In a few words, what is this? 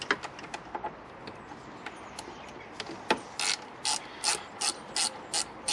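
ratchet screwdriver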